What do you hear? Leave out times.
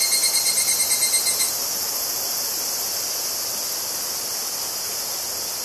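Higurashi cicadas (Tanna japonensis).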